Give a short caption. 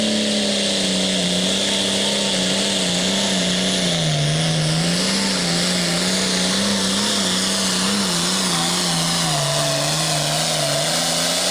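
Turbocharged diesel engine of a pro stock pulling tractor running flat out under load, its pitch wavering up and down as it works against the sled.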